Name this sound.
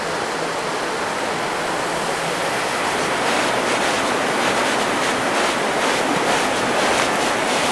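river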